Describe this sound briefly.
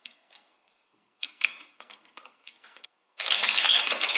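Large plastic toy building bricks being handled and pressed together.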